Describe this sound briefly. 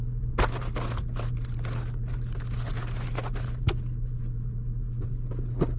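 Plastic bag of jigsaw puzzle pieces crinkling as it is handled and pressed into a cardboard box, with a few light knocks of the box and its lid. A steady low hum runs underneath.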